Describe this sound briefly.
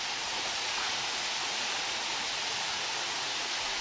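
Shallow rocky forest stream running, a steady rush of water over stones.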